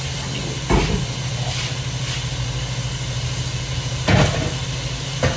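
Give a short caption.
Sharp knocks and clatters of kitchen things being handled.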